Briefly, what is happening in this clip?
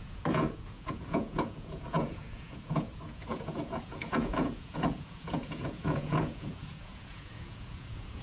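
Irregular knocks, clicks and rubbing as a new spin-on oil filter is handled and threaded by hand onto the oil filter mount of an air-cooled 1983 Porsche 911SC, over a steady low hum.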